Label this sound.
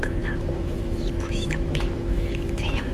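whisper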